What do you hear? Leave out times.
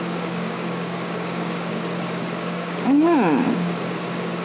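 Paper checklist crackling faintly as it is unfolded and handled, over a steady low hum.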